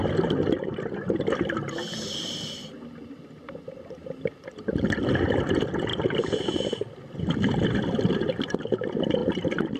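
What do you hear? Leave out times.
Scuba diver breathing through a regulator underwater: a short hissing inhale.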